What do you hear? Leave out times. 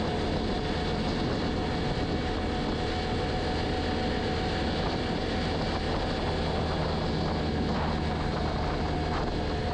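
ODES 800 quad's engine running steadily under way at an even road speed, with wind noise on the microphone.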